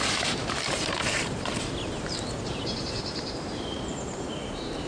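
Paper rustling for the first couple of seconds as a creased poster is handled, then faint bird chirps.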